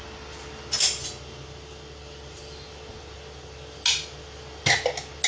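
Ceramic dishes and kitchen utensils clinking on a countertop: one sharp clink about half a second in, another about three and a half seconds in, and a quick run of clinks near the end, over a steady low hum.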